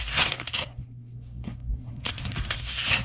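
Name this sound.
blister pack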